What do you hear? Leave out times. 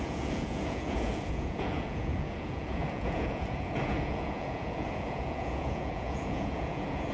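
Metro train of the 81-725.1 "Baltiets" type running at speed through a tunnel, heard inside the car: a steady, loud running noise from the wheels and running gear, with scattered clacks from rail joints.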